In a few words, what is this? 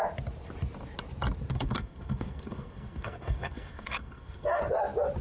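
dog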